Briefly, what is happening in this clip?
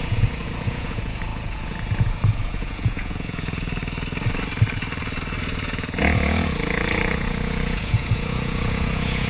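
Dirt bike engine running while being ridden over a rocky trail, its revs rising and falling several times, with scattered knocks as the bike jolts over rough ground.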